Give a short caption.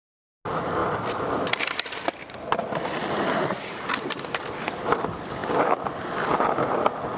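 Skateboard wheels rolling on concrete, with sharp clacks of the board popping and landing scattered throughout.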